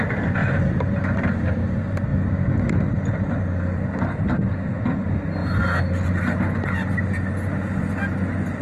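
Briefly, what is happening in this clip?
Komatsu PC200 crawler excavator's diesel engine running steadily under load, with scattered short clanks and rattles as the bucket digs and moves soil.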